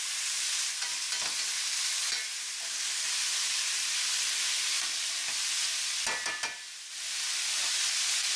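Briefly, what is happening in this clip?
Veal shanks and chopped carrots, celery and onion sizzling in oil in a stainless steel sauté pan, while a utensil stirs the vegetables and now and then knocks against the pan.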